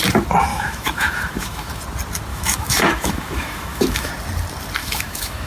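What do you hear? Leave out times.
Boning knife working along the feather bones of a beef short loin: scattered sharp clicks and scrapes of the blade on bone as the meat is cut away.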